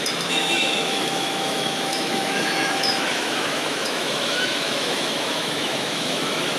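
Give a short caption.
Steady outdoor background noise with a few faint clicks and short, faint high chirps, and no clear nearby source.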